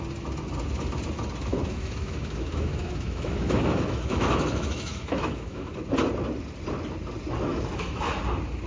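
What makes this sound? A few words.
truck engine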